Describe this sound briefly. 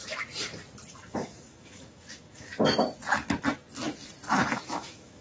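Shredded cabbage and mixed vegetables crunching and squishing as a hand packs and presses them down into a glass jar.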